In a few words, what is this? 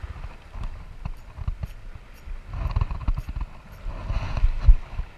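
sea waves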